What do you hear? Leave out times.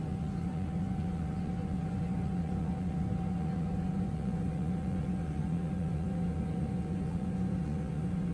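Steady cabin drone of a Boeing 777-300ER climbing after takeoff, heard inside the cabin: its GE90 engines at climb power and the airflow give a strong, constant low hum with a few faint steady whine tones.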